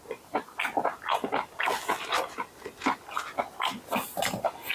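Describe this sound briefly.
A person chewing a mouthful of food with perilla leaves, with many short, irregular wet smacks and light crunches.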